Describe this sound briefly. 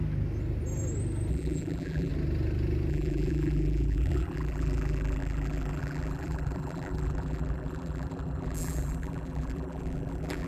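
ADL Enviro200 single-deck diesel buses running at a kerbside stop and pulling along the road, engines humming low and steady.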